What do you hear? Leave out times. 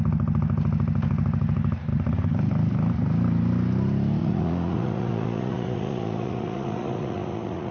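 2021 CFMoto CForce 800XC ATV's V-twin engine idling at the exhaust tip with a rapid pulsing beat.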